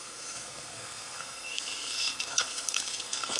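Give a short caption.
Handling of a spinning rod and reel.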